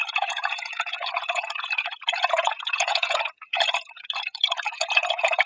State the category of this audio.
Sound effects > Objects / House appliances